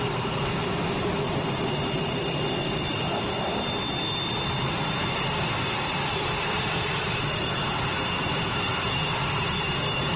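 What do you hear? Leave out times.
F-22 Raptor's twin turbofan engines running at taxi power: a steady jet roar with a high whine, growing slightly louder as the jet taxis out of its shelter.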